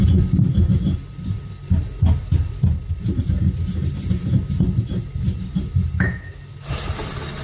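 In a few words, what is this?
mortar and pestle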